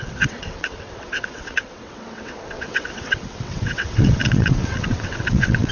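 Small, sharp metallic clicks at an uneven pace, several a second, as a needle is pushed into the jet holes of a brass Trangia spirit burner to clear blockages. A low rumble comes in near the end.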